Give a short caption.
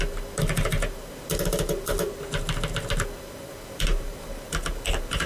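Typing on a computer keyboard.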